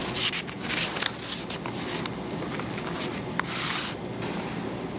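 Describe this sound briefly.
Pages of a paper booklet being handled and turned: paper sliding and rustling.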